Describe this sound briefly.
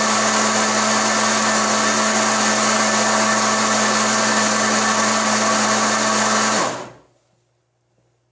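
Electric kitchen blender motor running on a jar of homemade soap mixture (oil, lye solution and cornmeal), beating it to soap trace.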